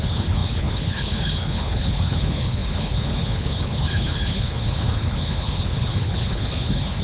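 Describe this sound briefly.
Steady dawn chorus of crickets and other insects, a constant high trilling, over a low steady rumble.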